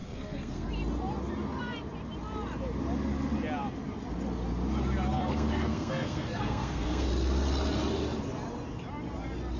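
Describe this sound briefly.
Traffic at a road intersection: an engine hum early on.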